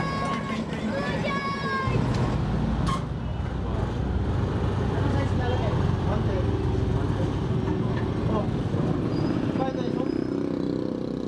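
Street traffic: a steady low rumble of vehicle engines, with people talking in the background near the start and again near the end.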